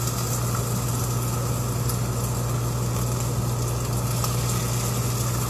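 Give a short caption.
Steady low electrical hum with an even hiss over it, from a running kitchen appliance.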